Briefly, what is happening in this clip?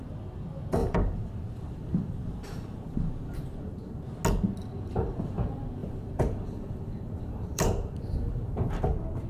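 Steel-tip darts striking a Winmau Blade 6 bristle dartboard.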